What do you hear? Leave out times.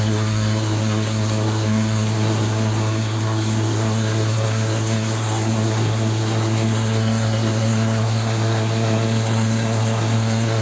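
Diesel tractor engine running at a steady speed under way, its hum holding one pitch.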